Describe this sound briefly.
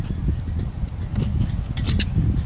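Wind buffeting the microphone with a low, fluctuating rumble, over many short scraping clicks from a fillet knife cutting through a flounder on a cleaning table.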